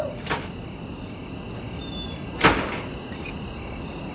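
Crickets chirping steadily. A short knock comes about half a second in, then a louder clack as a van's serving hatch is pushed open about halfway through.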